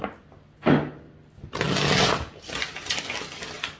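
A tarot deck being shuffled by hand: a sharp knock about a second in, then a dense riffle of cards for about a second and a half.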